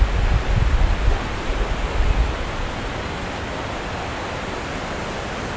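Wind buffeting the camcorder's microphone in low gusts for the first two or three seconds, then easing off, over a steady outdoor hiss.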